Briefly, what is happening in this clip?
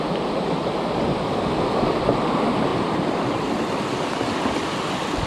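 Wind rushing over an action camera's microphone while riding a mountain bike, a steady hiss.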